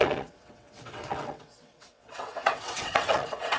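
Kitchenware being handled: a sharp knock about a quarter second in, then a run of clattering clinks and knocks of dishes and pans in the last two seconds.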